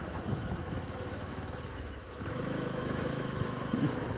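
Small motorcycle engine running while being ridden, getting louder a little over halfway through.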